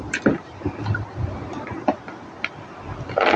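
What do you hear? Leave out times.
Dry maize kernels being washed by hand in a plastic tub.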